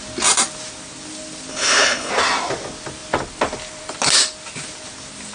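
Hard objects being shifted and handled on a workbench: scattered rubbing and scraping, with one sharp knock a little over three and a half seconds in.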